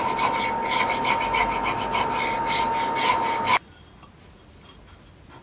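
Rapid back-and-forth rasping strokes of a hand file or rasp working the groove of two hardwood sword-handle halves clamped in a vise. The rasping stops abruptly just under four seconds in, leaving quiet room sound with a few faint ticks.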